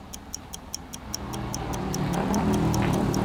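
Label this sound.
ticking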